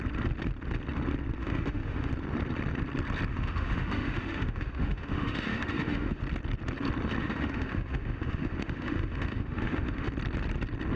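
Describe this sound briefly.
ATV (quad bike) engine running steadily while riding over a rough gravel track, heard from a camera mounted on the front rack, with constant rumble and knocking from the ride.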